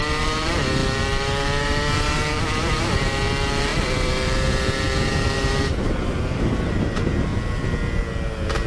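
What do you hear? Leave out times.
Two-stroke scooter engine under way.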